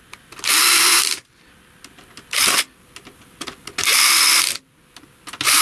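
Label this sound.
power screwdriver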